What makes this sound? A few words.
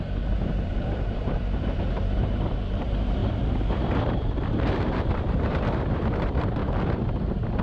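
motorcycle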